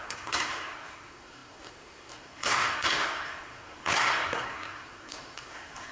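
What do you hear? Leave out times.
A basketball bouncing and thudding on the court floor and off the hoop, each hit echoing in the big gymnasium hall.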